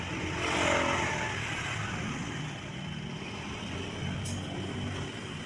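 Steady low rumble of nearby road traffic, with a vehicle passing a little louder about half a second in.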